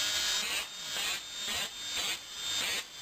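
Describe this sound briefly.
Dremel rotary tool run at its slowest speed, its small abrasive disc grinding the tops of a bandsaw blade's teeth.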